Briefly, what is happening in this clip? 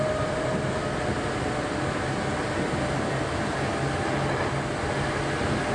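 A Tokyo Metro 03 series chopper-controlled train running, heard inside the passenger car: a steady, loud rumble of wheels and track.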